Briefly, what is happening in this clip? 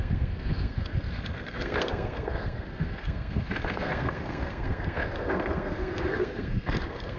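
Mountain bike riding a rocky dirt trail: tyres rolling and crunching over dirt and stones.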